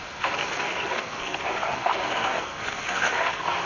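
Shovel scraping and scooping dirt in a wheelbarrow, in repeated strokes about a second apart, with a sharp clink about half a second in.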